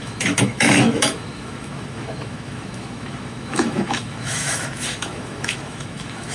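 Metal spoon and fork clinking and scraping against a plate, with one loud clatter about half a second in and a few lighter clinks later.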